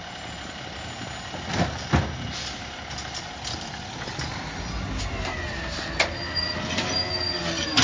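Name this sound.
garbage truck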